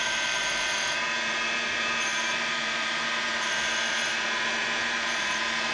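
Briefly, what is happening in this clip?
Surface grinder's wheel grinding a mild steel block.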